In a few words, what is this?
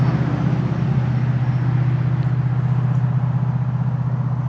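vehicle engine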